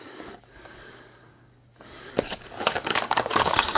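Packaging and plastic items being handled on a desk: faint at first, then from about halfway a busy run of rustles and small plastic clicks.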